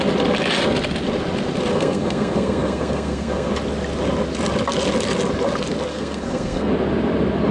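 Hot peanut oil sizzling and bubbling in a deep-fry pot as fried tater tots are lifted out with a wire skimmer, over a steady low rumble. A sharp click about half a second in and a fainter one about four and a half seconds in.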